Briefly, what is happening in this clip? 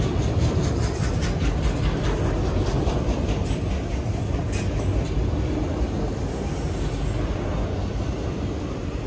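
Autorack freight cars rolling steadily past at a grade crossing: a continuous rumble and clatter of steel wheels on the rails, with brief high wheel squeals now and then.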